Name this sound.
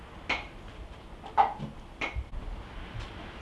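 cutting board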